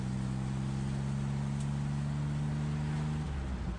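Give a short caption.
Chevrolet Corvair's air-cooled flat-six engine heard from inside the cabin while driving, its revs rising and falling as it pulls away and changes speed.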